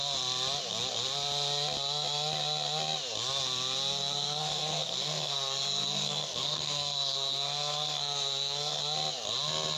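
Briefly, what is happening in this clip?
STIHL MS 881 two-stroke chainsaw running at full throttle while cutting through a teak log.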